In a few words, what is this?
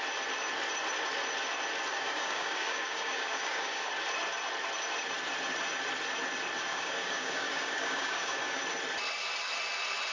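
metal lathe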